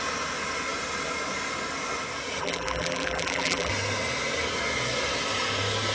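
Steady hiss of compressed gas rushing from a tube trailer through a hose into a gas balloon as it is inflated, with a faint low hum coming and going. A louder, lower noise takes over just before the end.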